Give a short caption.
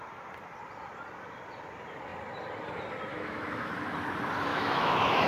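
A road vehicle passing close by.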